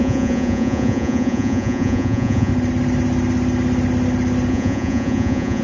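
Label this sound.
machine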